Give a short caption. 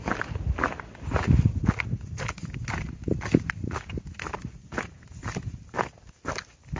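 Footsteps of a person walking at a steady, even pace on a concrete road, each step a short scuff.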